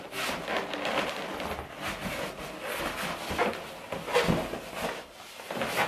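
Inflated latex balloons rubbing and squeaking against each other as they are pressed and handled, in irregular bursts that ease off about six seconds in.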